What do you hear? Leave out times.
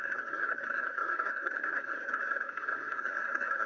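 Boat engine running steadily under way, mixed with wind and water noise against the hull, with a strong steady drone throughout.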